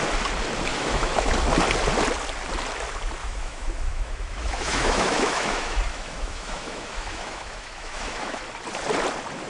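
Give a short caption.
Sea waves breaking and washing onto the shore.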